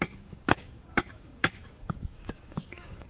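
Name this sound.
wood chopping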